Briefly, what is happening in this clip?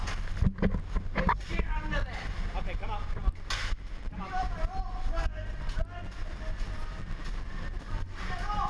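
Steady deep roar of typhoon wind and storm-surge water.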